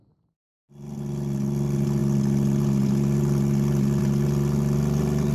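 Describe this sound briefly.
MH-1 light helicopter running on the ground with its main rotor turning.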